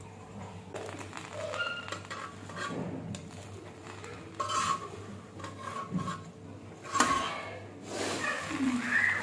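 Metal slotted spatula clinking and scraping against a flat griddle pan as a burger bun is pressed and turned over, several separate knocks, then a stretch of sizzling about eight seconds in as the bun is flipped.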